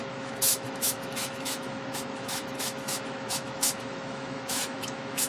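Finger-pump ink spray bottle squirting ink onto a canvas board in a quick series of short hissing sprays, about two a second.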